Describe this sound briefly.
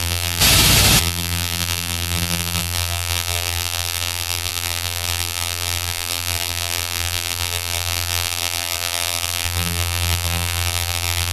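Compressed air hissing steadily out of a paint spray gun fed by a homemade air compressor built from scrap parts, with a low steady hum beneath.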